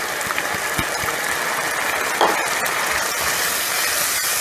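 Onion, tomato and yogurt masala sizzling steadily in a pan on the stove as a wooden spatula stirs through it, with one sharp knock about halfway through.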